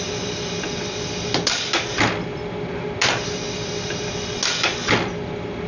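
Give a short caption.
Toroid hook-winding machine running.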